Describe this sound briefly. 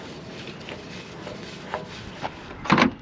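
Cardboard cases and plastic oil jugs being handled and set down: a run of irregular knocks, thumps and cardboard scuffs.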